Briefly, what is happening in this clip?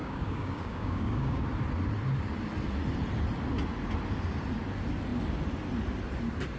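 Road traffic on a busy city street: a steady rumble of engines and tyres, swelling as vehicles pass.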